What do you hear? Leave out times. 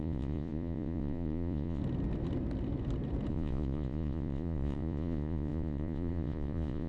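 Airliner's jet engines spooling up for the takeoff roll, heard from inside the cabin.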